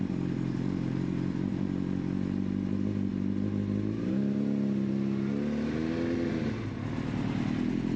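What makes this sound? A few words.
motorcycle engine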